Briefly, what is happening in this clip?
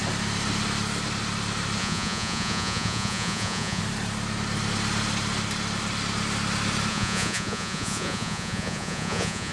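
Van engine idling steadily, a constant low hum with a hiss over it, and a few faint knocks.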